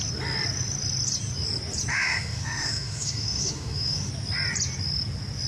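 Outdoor orchard ambience: insects keep up a steady high-pitched trill, and a bird gives short harsh calls four times.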